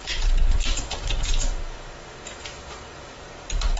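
Typing on a computer keyboard: a quick run of key clicks over the first couple of seconds, a few more after a pause, then keys again near the end.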